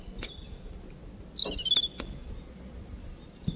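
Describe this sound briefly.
Small birds chirping.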